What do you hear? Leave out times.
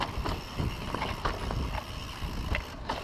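Mountain bike descending a dirt singletrack.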